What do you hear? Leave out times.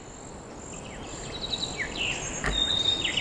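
Sound-designed film soundtrack.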